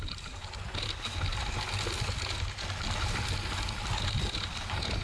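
Low rumbling wind noise on the microphone of a mountain bike's handlebar camera while riding a rough, overgrown trail, with scattered ticks and rattles from the bike and grass brushing past.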